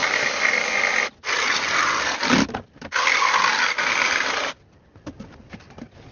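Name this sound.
jigsaw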